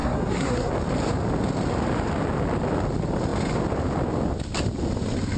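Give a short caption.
Dirt bike running along a single-track trail, heard through heavy wind buffeting on a helmet-mounted camera's microphone.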